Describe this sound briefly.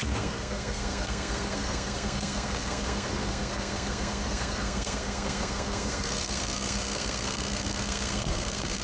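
Laundromat machines running: a steady mechanical hum of front-loading washers.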